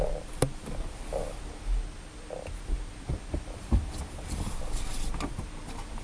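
Muffled knocks, clicks and rustling inside a car cabin over a low steady rumble: a loose dashcam picking up handling noise and an occupant's clothing brushing close to it.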